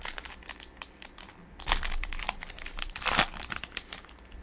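Baseball card pack wrapper crinkling as it is torn open and the cards are pulled out, with louder crinkles about two seconds in and again a little after three seconds.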